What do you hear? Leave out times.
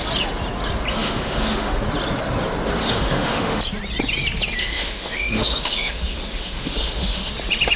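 Small birds chirping and twittering.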